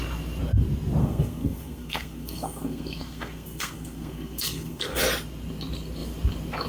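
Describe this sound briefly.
A person slurping and chewing instant ramen noodles eaten from a fork, in short scattered mouthfuls.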